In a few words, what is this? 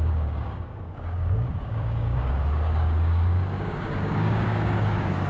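tractor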